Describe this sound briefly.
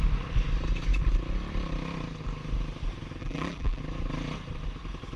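Honda dirt bike engine revving up and down as it is ridden hard along a tight woodland trail, heard from a helmet-mounted camera. Brush scrapes past and the bike clatters over bumps.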